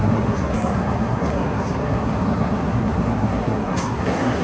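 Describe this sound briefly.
Steady outdoor background rumble with a low hum and a few faint, short high chirps.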